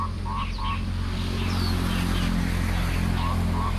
卓蘭鎮第三公墓, Miaoli County - A variety of bird sounds
Birds sound, Next to the grave, A variety of bird sounds, Binaural recordings, Sony PCM D100+ Soundman OKM II